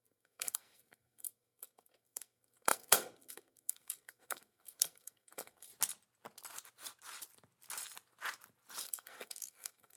Stepping on/crushing small plastic particles
Crushing small plastic items with a shoe on concrete floor. Only effect applied is a 100Hz highpass.